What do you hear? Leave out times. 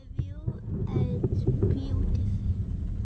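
Steady low road and engine rumble inside a moving car's cabin.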